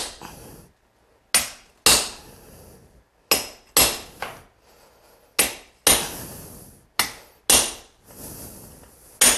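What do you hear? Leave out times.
Hammer striking a steel hand chisel, cutting out the mortar of a brick's head joint.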